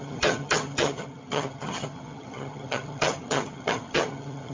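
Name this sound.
welder, hammer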